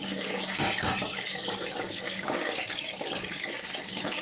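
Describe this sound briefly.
Calamari and potato fries deep-frying in hot oil: a steady sizzle.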